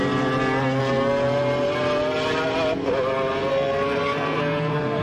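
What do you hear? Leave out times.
Car engine accelerating hard, its pitch climbing steadily.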